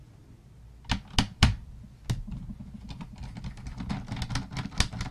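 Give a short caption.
Small Phillips screwdriver backing out the bottom-case screws of a laptop, heard as spells of light scraping and rattling. Between them come sharp clicks and taps as screws and tools are handled and set down.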